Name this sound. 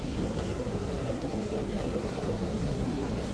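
room noise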